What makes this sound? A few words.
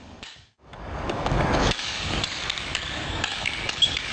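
fighting sticks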